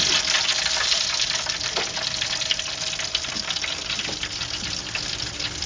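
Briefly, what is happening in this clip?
Steady sizzling hiss from an open propane gas grill as turkey breasts turn on the rotisserie over the lit burners, with a faint steady hum and a few light clanks.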